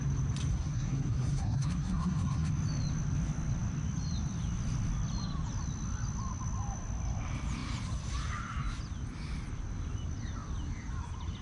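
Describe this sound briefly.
Outdoor ambience by still water: a steady low rumble, a thin high steady tone, and scattered short bird chirps.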